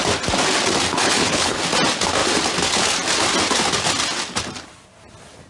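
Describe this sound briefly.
Crisp packets crackling and crinkling as a box of them is tipped out and rummaged through.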